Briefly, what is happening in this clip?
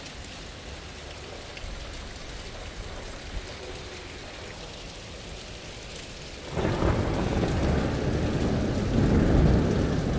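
Steady rain falling.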